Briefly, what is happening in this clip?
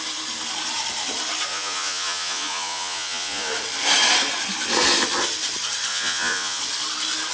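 Several toothbrushes scrubbing teeth in a small room, with the faint buzz of an electric toothbrush.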